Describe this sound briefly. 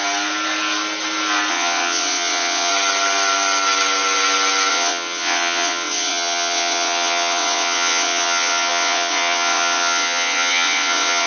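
Pégas 21-inch precision scroll saw running and cutting a wooden blank, a steady buzzing hum from the reciprocating blade with the scratchy sound of the cut on top.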